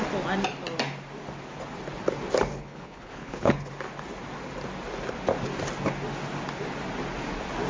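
A taped cardboard box being handled and pulled open by hand: scraping and rustling of cardboard and packing tape, with several sharp knocks and clicks, the loudest about two and a half and three and a half seconds in.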